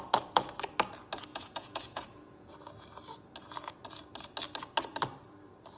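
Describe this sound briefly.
Metal utensil beating eggs in a bowl for an omelette: fast, even clicking as it strikes the bowl's sides.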